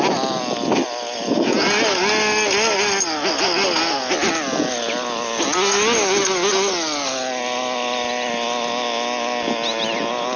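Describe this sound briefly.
Small petrol engine revving up and down unevenly.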